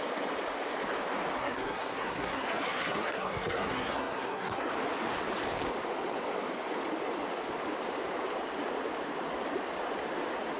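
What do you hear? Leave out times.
Shallow stream running steadily: an even, unbroken rush of flowing water.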